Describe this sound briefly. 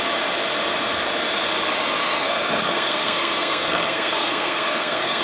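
Electric hand mixer running steadily with its beaters in a stainless steel bowl, whipping cream towards peaks: an even whir with a steady high whine.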